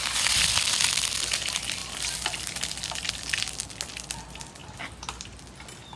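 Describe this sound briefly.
Food frying in hot pork lard in a pan.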